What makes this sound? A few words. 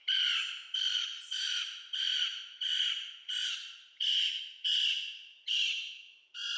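woodpecker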